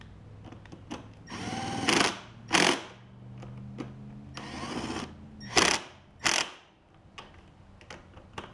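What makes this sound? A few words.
cordless driver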